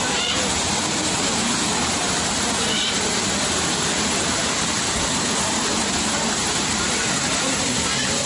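Steady rushing hiss of a waterfall's many cascading strands falling into a pool. Two brief high sounds stand out about half a second in and again a couple of seconds later.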